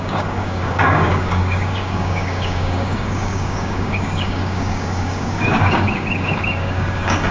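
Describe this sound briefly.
Scale RC hydraulic excavator running with a steady low hum as it slews and works its boom and bucket, with a few sharp knocks scattered through.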